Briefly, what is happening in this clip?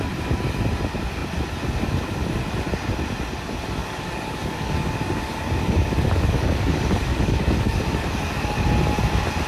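Diesel-hauled passenger train running at speed, heard at an open coach window: a steady rush of wind and the rumble of wheels on the rails, with a faint steady hum.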